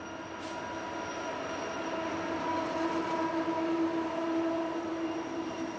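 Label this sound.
freight train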